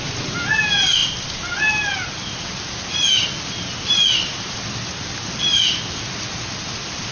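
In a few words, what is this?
rain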